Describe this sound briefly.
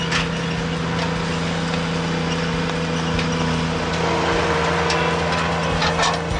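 A motor running steadily at one constant speed, with a few sharp clicks and knocks scattered through it.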